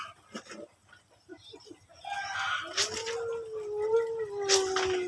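A single long animal call, held for nearly three seconds from about two and a half seconds in, its pitch rising slightly and then falling away, with a few faint clicks and knocks before it.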